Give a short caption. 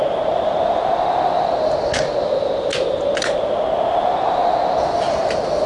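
Steady hum of background noise with a faint high whine, broken by about seven sharp, irregularly spaced clicks.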